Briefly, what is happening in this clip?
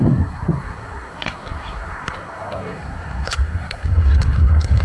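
Wind buffeting the microphone, a rumble that comes and goes in gusts, with scattered clicks and knocks.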